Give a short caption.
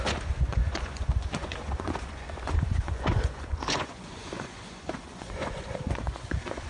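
Hiking footsteps crunching on loose rock and gravel on a dirt trail, at an uneven walking pace.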